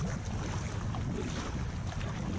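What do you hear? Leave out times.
Fast, shallow river water rushing and splashing along a kayak's hull through a riffle, with steady wind noise buffeting the microphone.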